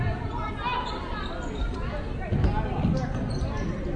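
Basketball bouncing on a hardwood gym floor: a few faint, dull thumps at uneven intervals, with faint voices carrying in the large gym.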